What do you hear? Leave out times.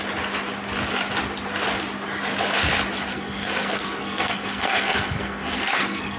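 Plastic courier mailer crinkling and rustling as hands tear it open and pull out a plastic-wrapped packet.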